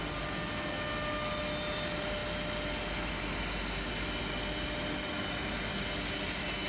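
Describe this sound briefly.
Five-head CNC mortising machine, its electric router spindles running at high speed and milling mortises into wooden workpieces: a steady high whine over machine hum.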